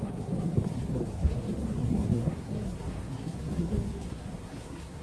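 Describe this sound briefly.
Heavy rain falling steadily.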